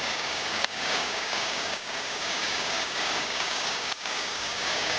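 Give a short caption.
Steady rushing wind and road noise from a moving car, dipping briefly several times.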